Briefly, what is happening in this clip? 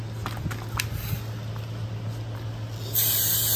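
Aerosol spray can hissing in bursts as cleaner is sprayed onto an oily metal oil pan.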